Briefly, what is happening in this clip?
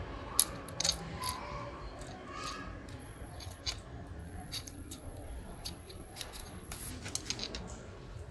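Light metallic clicking and rattling of a new 88-link cam chain for a Honda Wave S100 as its links are handled and drawn through the engine, in scattered sharp ticks.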